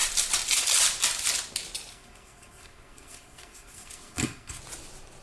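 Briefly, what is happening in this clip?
Football trading cards slid one by one off a stack held in the hands, a papery rustling swish in three spells, with a few sharp clicks of card edges.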